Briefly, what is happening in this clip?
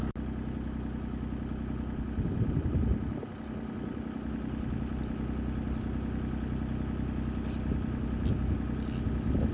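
Diesel engine of a mini excavator idling steadily.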